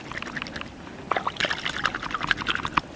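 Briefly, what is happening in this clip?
Water splashing and trickling in irregular bursts.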